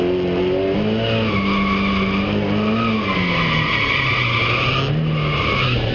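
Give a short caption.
Drift car's engine revving up and down over and over under throttle, with the tyres squealing in long stretches as the car slides sideways through the corners, heard from inside the cabin.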